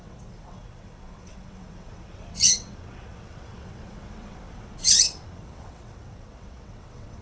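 Female double-collared seedeater (coleiro) calling: two short, high call notes about two and a half seconds apart.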